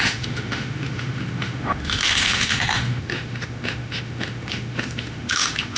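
People eating close to the microphone: chewing and smacking in irregular short clicks, some louder than others.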